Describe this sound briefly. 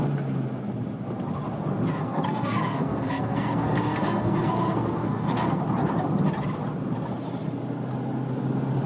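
Engine and road noise of cars running hard on a race track, heard from inside a following car, with tyres skidding from the BMW E36 M3 drifting ahead.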